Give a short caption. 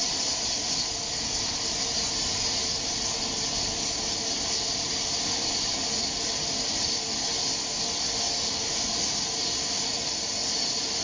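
Steam hissing loudly and steadily from the standing BR Standard Class 9F 2-10-0 steam locomotive 92203, a strong high hiss with faint steady whistling tones running through it.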